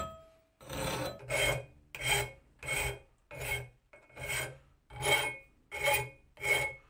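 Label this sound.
metal file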